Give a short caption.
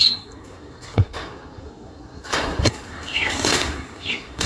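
Lovebirds and budgerigars flapping their wings in a wire cage, with short chirps and a couple of sharp clicks.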